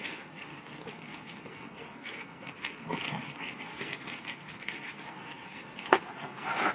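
Two dogs play-fighting in dry leaves: growling, with paws scuffling and rustling through the leaves. There is a sudden sharp sound about five and a half seconds in, and the loudest burst just before the end.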